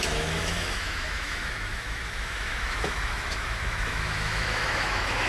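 Steady low rumble of wind buffeting the phone's microphone in an open snowy field, with a few faint clicks.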